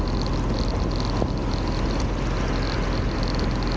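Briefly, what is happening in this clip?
Steady, loud wind and road rumble from a vehicle driving along a road.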